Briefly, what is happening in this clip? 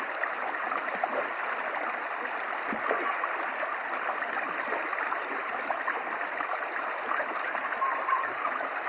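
Shallow stream running over stones and boulders: a steady, even rush of water.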